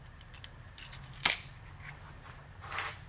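Two sharp metal clinks about a second and a half apart, the first louder with a brief high ring, over a faint steady low hum: metal tools or clamp hardware being handled on a milling machine's table.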